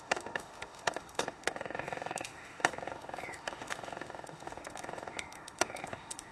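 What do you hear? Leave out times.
Small twig fire crackling, with frequent sharp pops throughout.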